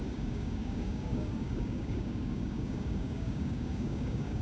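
R44 subway car of the Staten Island Railway running along the track: a steady low rumble of wheels and running gear.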